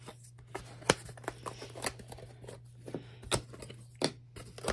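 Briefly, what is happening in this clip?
Thick cardboard punchboard sheets of a board game being lifted, shuffled and handled: irregular scrapes, rustles and sharp cardboard taps and snaps.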